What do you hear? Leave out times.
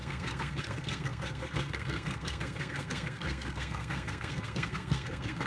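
Mid-1990s Whirlpool 7LSR8244FQ1 top-load washer agitating: a steady hum from the motor and transmission, with water and clothes churning around the agitator.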